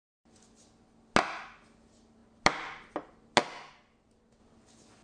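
Metal cake tin holding a freshly baked sponge cake knocked down hard onto the work surface three times. Each knock is sharp with a short ring after it, with a smaller knock just before the third.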